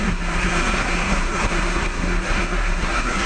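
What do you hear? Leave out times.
Rotax Max Junior 125cc two-stroke kart engine at racing speed.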